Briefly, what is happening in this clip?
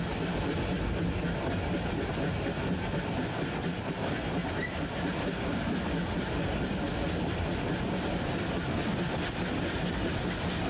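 Narrow-gauge train running steadily along the track, its wheels clattering over the rail joints.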